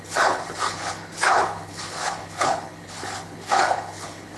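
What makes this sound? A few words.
spatula stirring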